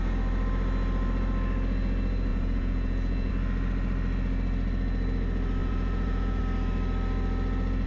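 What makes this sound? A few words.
tractor engine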